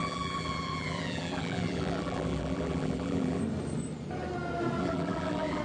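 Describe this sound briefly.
A mechanical siren is spun up quickly.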